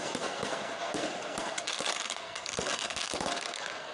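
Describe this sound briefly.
Wolff Goblin Nation fireworks firing a rapid, irregular run of shots.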